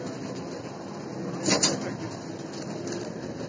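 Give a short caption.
Horizontal flow-wrap packaging machine running through its cycle.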